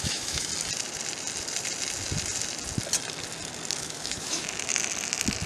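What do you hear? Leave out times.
Fried chicken and egg sizzling and crackling in a skillet over a camp gas stove, with many small pops over a steady hiss.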